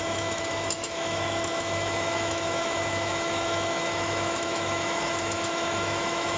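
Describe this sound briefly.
Electric hand mixer running steadily with a high motor whine, its twin beaters whipping egg whites to a foam in a glass bowl, with a few faint clicks.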